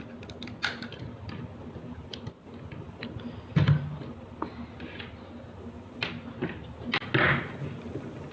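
Plastic mains plugs and adapters clicking and knocking as a USB charger is fitted into a plug adapter and pushed into a power strip socket, with cable handling. Two louder knocks come about three and a half seconds in and near the end.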